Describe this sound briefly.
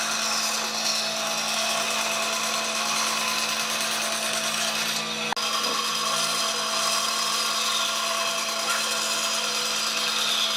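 Stationary band saw running steadily, its blade cutting through thick blocks of dried tree-stump wood, with a constant motor hum under the hiss of the cut.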